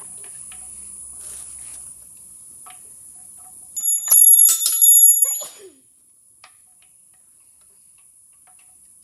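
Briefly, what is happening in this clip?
Hand work fitting a harmonic balancer onto the crankshaft snout of an LS V8 engine: scattered light metal clicks and taps.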